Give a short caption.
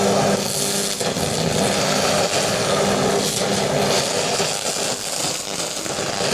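xTool MetalFab 1200-watt laser cleaning head at full power stripping paint off a steel car wing: a steady loud hiss and crackle over a constant low hum.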